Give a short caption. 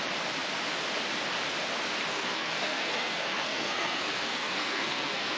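A waterfall rushing steadily, a full flow after heavy rain the day before.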